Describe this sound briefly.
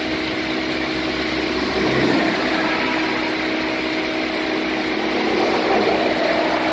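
Street sweeper's engine running steadily with a constant hum, swelling briefly a few times.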